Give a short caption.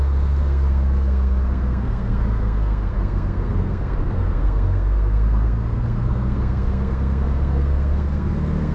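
Inside a Toyota van driving through heavy rain: a steady low engine and road drone under a dense hiss of rain on the roof and windscreen.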